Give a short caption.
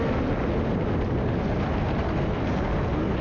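Snowmobile engine running under the rider, its pitch rising and easing off again several times as the throttle is worked along the trail, over a steady rush of track and wind noise.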